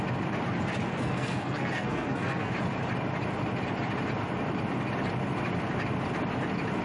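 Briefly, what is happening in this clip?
Steady in-cab drone of a big rig at highway speed: engine hum and tyre noise on a wet road, with light rattles and clicks from the cab.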